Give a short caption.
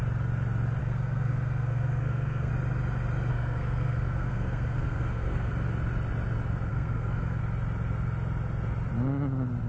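Ducati Scrambler's air-cooled L-twin engine running steadily at an even cruising speed under the rider, with a steady rush of wind and road noise.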